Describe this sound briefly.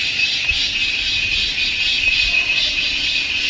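Cicadas calling in chorus.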